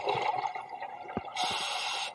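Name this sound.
scuba regulator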